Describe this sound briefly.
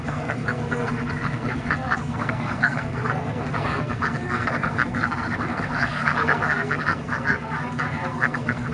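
A crowded flock of domestic ducks quacking continuously, many short calls overlapping at once, with a steady low hum underneath.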